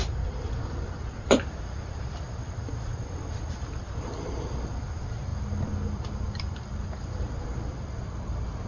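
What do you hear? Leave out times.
Footsteps crunching and scraping on a gravel- and debris-strewn cellar floor.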